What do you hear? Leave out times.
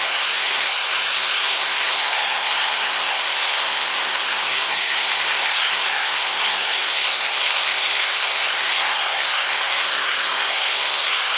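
Stihl electric chainsaw running and cutting into a wooden log, its motor pitch wavering as the chain bites into the wood.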